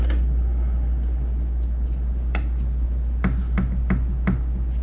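Light clicks and knocks from a dismantled pressure washer pump being handled on a table: a couple of single clicks, then a quick run of four. A steady low hum runs underneath.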